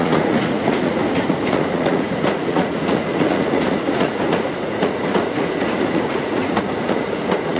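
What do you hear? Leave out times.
Royal Mail Class 325 electric multiple unit running past on the platform line, its wheels clicking over rail joints and points in a steady clatter.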